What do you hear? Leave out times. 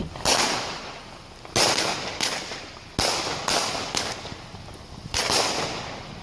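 Phantom Fireworks Astral Galaxy, a 25-shot 200-gram consumer firework cake, firing shot after shot.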